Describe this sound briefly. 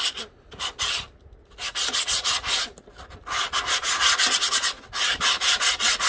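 Diamond lapping plate scrubbed back and forth over the cracked Gorilla Glass screen of a broken Samsung Galaxy S10, roughing up the glass: a fast, gritty rasp of rapid strokes.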